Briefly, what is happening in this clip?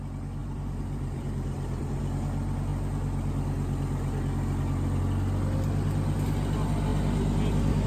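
Engine of a 1940s forklift running as it raises a load on its mast.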